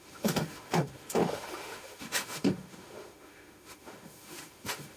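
Sharp knocks and clunks on the boat, about six of them, irregularly spaced and loudest in the first three seconds.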